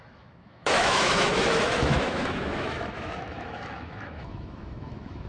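A large pyrotechnic explosion's blast arrives suddenly about a second in and rolls into a long rumble that slowly fades, with a second heavy thump about two seconds in.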